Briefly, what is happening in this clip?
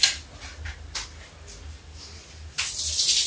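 Small knocks and clinks of kitchen bowls and utensils being handled on a counter.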